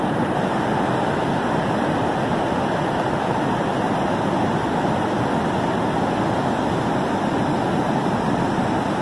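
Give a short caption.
Whitewater rushing steadily as a river pours over rock ledges and through a narrow rock gorge in a waterfall.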